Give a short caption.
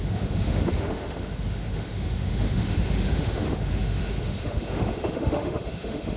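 Open-top Blackpool boat tram running along the track at speed: a steady rumble of wheels on rail that swells and eases, with wind blowing on the microphone. A few brief high squeals come and go.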